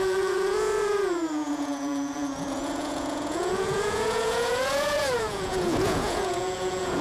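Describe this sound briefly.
Lumenier QAV250 quadcopter's four brushless motors and propellers whining, heard from its onboard camera, the pitch swooping up and down with the throttle.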